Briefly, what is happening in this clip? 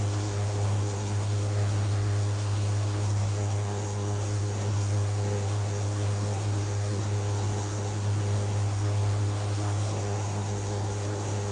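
Steady cabin drone of a WC-130J Hercules turboprop in flight.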